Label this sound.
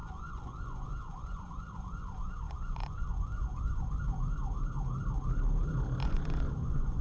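siren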